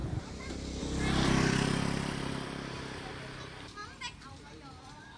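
Engine of a loaded river barge running as it passes, its steady drone swelling to a peak about a second in and then fading away. Faint children's voices follow near the end.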